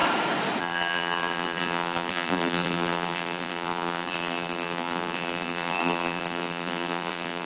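A rowing machine's flywheel whooshing in repeated strokes, with thin squeaks. One loud thud about two and a half seconds in.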